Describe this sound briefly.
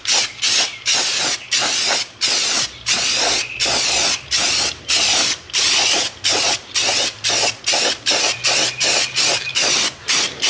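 Aerosol spray can sprayed in repeated short bursts, each a hiss that cuts off sharply.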